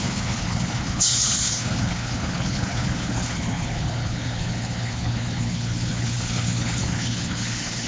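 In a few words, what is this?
truck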